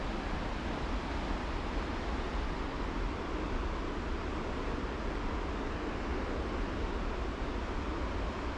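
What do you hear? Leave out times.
Målselvfossen waterfall: a large volume of river water pouring over the falls in a steady, unbroken rush.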